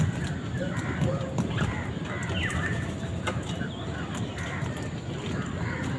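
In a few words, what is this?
crow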